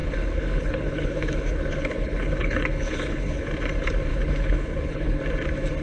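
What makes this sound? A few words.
boat motor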